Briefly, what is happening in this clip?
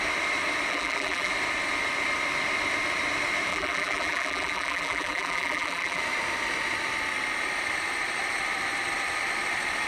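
Radio-controlled monster truck driving, its motor and gears giving a steady whine that shifts a little in pitch with speed, over a hiss of road noise, picked up by the camera mounted on the truck.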